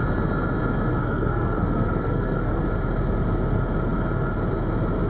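Eurocopter EC130 Ecostar helicopter in flight heard from inside the cabin: a loud, steady rotor and turbine noise with a faint high steady whine over it.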